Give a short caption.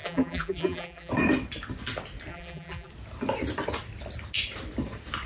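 Spoons and chopsticks clinking and tapping against ceramic bowls during a meal, in scattered short knocks, some with a brief ring.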